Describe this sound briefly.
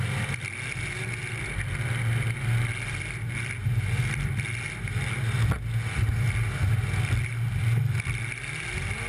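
Demolition derby car's engine running loud through open exhaust stacks, heard up close, revving up and down as the car manoeuvres. A few sharp knocks stand out above the engine.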